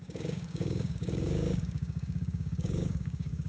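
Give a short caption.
Small gas engine of a youth ATV running with a rapid putter, revved in several short surges.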